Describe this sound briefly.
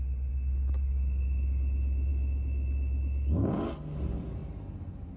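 Supercharged Ford 5.0 Coyote V8 running at a steady speed with a low, even hum and a faint steady high whine, heard from inside the car.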